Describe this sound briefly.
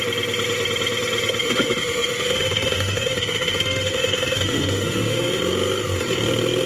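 Motorcycle engine under way: it pulls away and accelerates through the gears, its pitch rising and dropping again and again.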